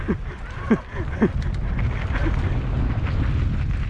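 Wind buffeting the microphone during a fast ride, a steady low rumbling rush. Two short calls cut through about a second in.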